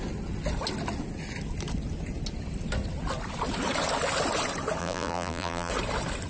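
Water sloshing and splashing as a person wades through knee-deep pond water, heavier from about three and a half seconds in, over a steady low rumble.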